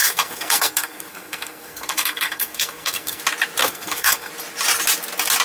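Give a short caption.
Irregular clicks, taps and clatter of a flat-screen TV's metal back plate and plastic edge clips being worked loose by hand during a teardown, over a faint steady hum.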